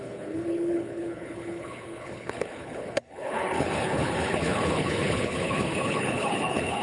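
Ice hockey rink sound: steady arena noise with one sharp knock about two and a half seconds in. The sound drops out for a moment about half a second later and comes back louder and steadier.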